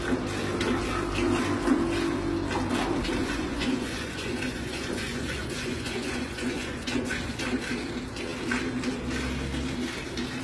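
Milk squirting into a metal pail during hand milking, a quick run of repeated squirts hitting the milk already in the pail.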